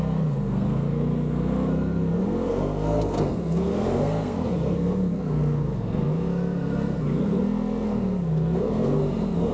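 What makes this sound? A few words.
UTV engine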